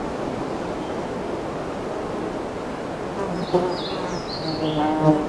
Lithuania, Stabulankiai, at Stabulankiai holystone
Some kind of very hidden holy stone in geological reservation/ swamp